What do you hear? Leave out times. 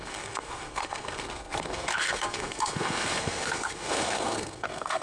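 Snow crunching and winter clothing and gear rustling as tackle is handled by someone kneeling on snow: irregular crackles with many short clicks.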